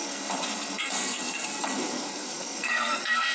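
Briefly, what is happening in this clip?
Hydraulic tube bending machine's power unit running with a steady hum, with a few sharp metallic knocks.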